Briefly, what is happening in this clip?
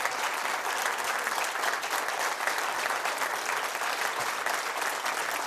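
Audience applauding.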